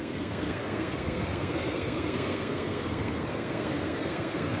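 Steady low rushing of waves washing against a concrete boat ramp and rocks, mixed with wind buffeting the microphone. A few faint high chirps sound over it.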